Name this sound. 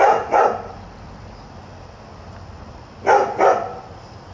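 dog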